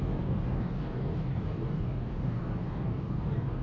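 Inside the cabin of a 2019 VW Golf GTI Performance travelling at over 200 km/h: a steady low rumble of road and wind noise, with the 2.0-litre turbocharged four-cylinder engine staying in the background.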